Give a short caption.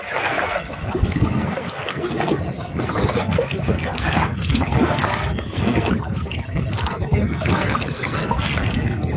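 Small waves lapping and splashing against a rocky lakeshore, a steady irregular trickling and slapping of water.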